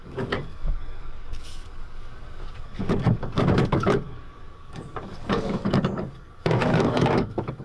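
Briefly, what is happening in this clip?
Hand tools working on a Polaris RZR drive shaft: a screwdriver prying and scraping against metal to free a stuck part, heard as a string of separate knocks and scrapes.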